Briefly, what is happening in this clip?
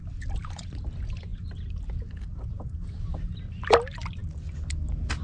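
Shallow water lapping and splashing as a striped bass is released by hand.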